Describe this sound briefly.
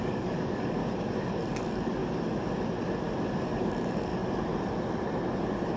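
Steady rumbling noise of a moving vehicle, with a few faint clicks.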